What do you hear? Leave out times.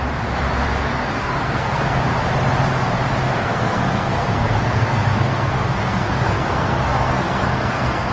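Car engine and traffic noise.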